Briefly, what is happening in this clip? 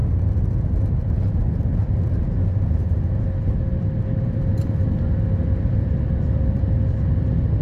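Cabin noise of a Boeing 737 MAX 8 on its take-off roll: the CFM LEAP-1B engines at take-off power and the rumble of the runway make a steady, loud, deep noise.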